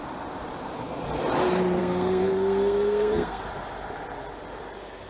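A car engine accelerating hard, its note climbing slightly for about two seconds and then cutting off abruptly as the throttle closes or a gear is shifted. Road noise from passing traffic fades away afterwards.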